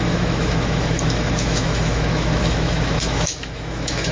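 Small metal clicks of locking pliers handling a spark plug held in a steel bench vise, ending in a sharp metallic clink near the end, over a steady low hum that drops away shortly before it.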